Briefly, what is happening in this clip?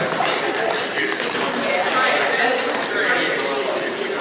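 Voices calling out from around a wrestling mat while two wrestlers scuffle, with thuds and slaps of bodies and feet on the mat.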